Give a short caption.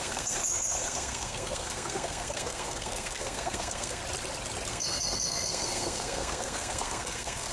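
Steady trickling of river water along the bank.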